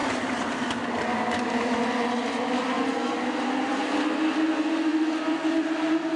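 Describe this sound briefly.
A pack of US Legend race cars, with Yamaha four-cylinder motorcycle engines, racing at speed around an asphalt oval. The engines run together in a steady din whose pitch rises and falls as the cars accelerate out of the turns and lift into them.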